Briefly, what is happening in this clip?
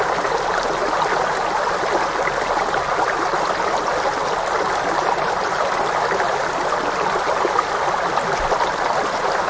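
Stream water rushing and splashing over rocks, a steady, even sound.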